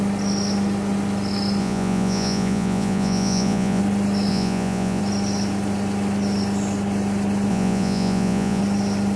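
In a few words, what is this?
motor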